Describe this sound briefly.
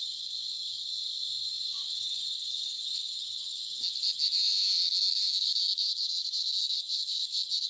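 Cicadas calling: a loud, steady high-pitched buzz, overlaid several times by bursts of rapid pulsing that swell and fade.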